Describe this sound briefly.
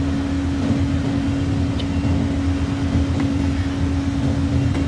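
A steady mechanical hum: a low rumble under one constant droning tone.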